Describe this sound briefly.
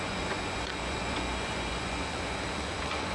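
Airbus A320neo jet engines running at taxi idle: a steady rumble and whine with several constant high tones. A few short sharp clicks sound over it.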